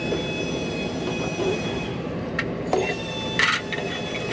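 A steady background noise, with a few short metal clinks from about two and a half seconds in, the loudest near three and a half seconds, as a socket on an extension is fitted onto an exhaust gas temperature sensor on the truck's exhaust.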